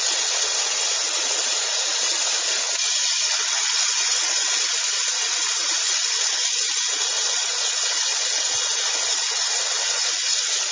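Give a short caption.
Band sawmill blade cutting lengthwise through a large green ironwood log, making a steady high hiss.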